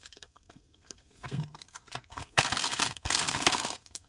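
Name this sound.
plastic bag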